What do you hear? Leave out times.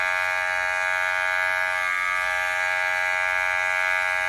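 Electric pet hair clippers buzzing steadily as they run over a cat's belly fur.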